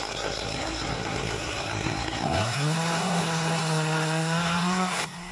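Chainsaw running, then revving up quickly to a steady high pitch about two and a half seconds in and holding it, dropping off shortly before the end.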